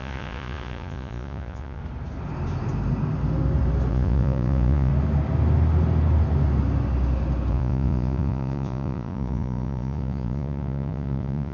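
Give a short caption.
Mitsubishi Fuso Aerostar city bus's four-cylinder turbo diesel heard from inside the passenger cabin while it is under way.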